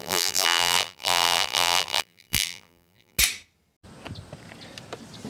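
A power drill revving in a rapid series of short bursts for about three seconds, its pitch swooping up and down, followed by two sharp hits about a second apart.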